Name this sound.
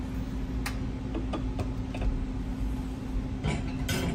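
oven rack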